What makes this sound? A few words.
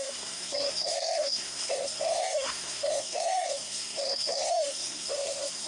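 bird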